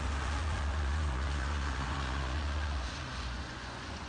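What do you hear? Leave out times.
A car driving past on a wet street.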